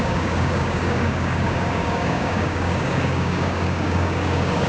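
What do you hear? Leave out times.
JR Kyushu KiHa 125 diesel railcar running, its engine giving a steady low rumble along with rail and wheel noise.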